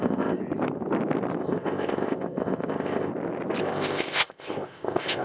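A steady rushing noise for about four seconds, then a few sharp metallic clinks of a jack being handled.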